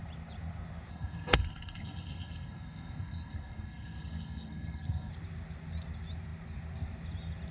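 A golf club strikes a ball once, a sharp crack about one and a half seconds in, with birds chirping around it.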